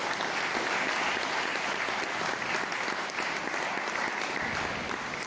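Audience applauding steadily, a dense run of many overlapping hand claps.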